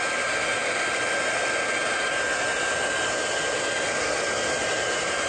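Hand-held hair dryer switched on with a click just after the start, then running steadily: a constant rush of air with a thin, steady whine.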